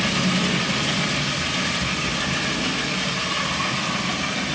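N gauge model trains running on the layout: a steady low hum and rumble of small locomotive motors and wheels on the track.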